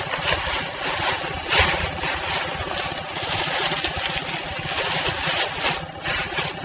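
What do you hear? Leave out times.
Thin plastic shopping bags rustling and crinkling as someone rummages through them, in irregular bursts.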